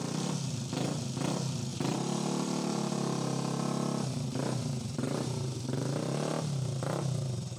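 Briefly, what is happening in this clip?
Yamaha Jupiter Z's swapped four-stroke single (Vixion cylinder block, Jupiter MX head, PWK 26 carburettor) running on a stand through an aftermarket exhaust, the throttle blipped over and over so the revs keep rising and falling back toward idle: a sound check of the rebuilt engine.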